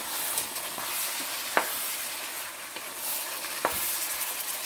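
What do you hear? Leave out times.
Chopped cabbage and tomatoes sizzling in oil in a hot pot while a wooden spoon stirs them, knocking sharply against the pot now and then.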